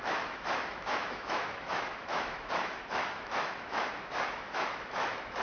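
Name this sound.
crowd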